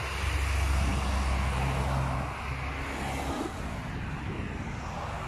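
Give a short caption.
Road traffic on a multi-lane road: cars driving past, with engine and tyre noise swelling and fading as they pass.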